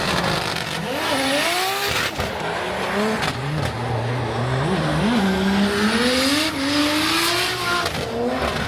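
Drift car engine revving up and down several times, with tyre squeal under it.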